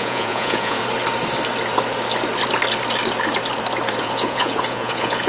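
Chicken broth pouring in a steady stream from a carton into a pot of chopped chicken and vegetables, splashing onto the food.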